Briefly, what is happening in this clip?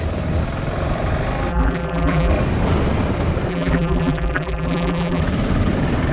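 Wind buffeting the microphone and the rumble of tyres over the ground while riding a bicycle, a steady loud rushing with a deep low rumble.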